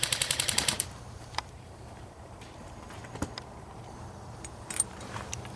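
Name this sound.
airsoft gun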